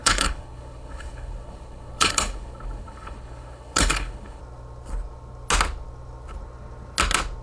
Sound effects > Objects / House appliances
OBJWrite-Blue Snowball Microphone, CU Pencil, Drop Nicholas Judy TDC
A pencil dropping.
drop, Blue-Snowball, Blue-brand, foley, pencil